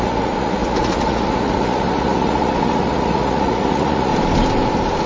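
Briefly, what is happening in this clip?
Steady road and engine noise of a car cruising on an expressway, heard from inside the cabin, with a low rumble and a faint steady hum.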